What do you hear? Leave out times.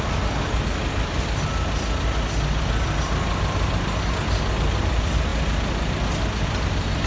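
Steady low rumble of a vehicle engine idling.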